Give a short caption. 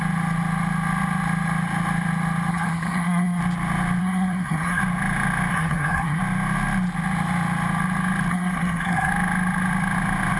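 1987 Ducati TT1 race motorcycle's L-twin engine running at low, steady revs, heard from a camera mounted on the bike.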